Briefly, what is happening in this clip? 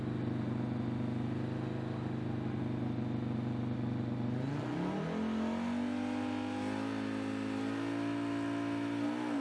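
Rally car engines at a rally sprint.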